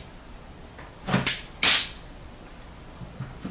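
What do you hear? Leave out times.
Cardboard hockey-card hobby box being handled and opened by hand: a string of sharp rustles, scrapes and taps.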